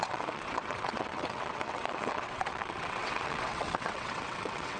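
Nissan Navara pickup's tyres rolling over a loose stony track: a steady crunch of gravel with many small stones clicking and popping under the wheel.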